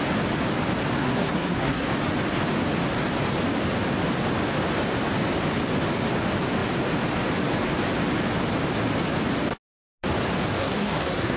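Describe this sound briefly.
Trümmelbach Falls, glacial meltwater waterfalls pounding through a rock gorge inside the mountain: a loud, steady rush of water.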